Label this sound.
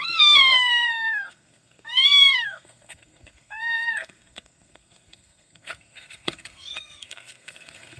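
kitten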